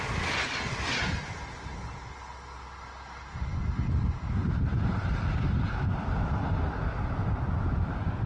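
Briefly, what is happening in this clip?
Passenger train passing close at speed: a high tone drops in pitch as it goes by.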